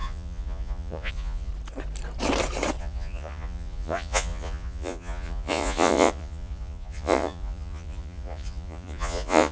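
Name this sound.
noodle slurping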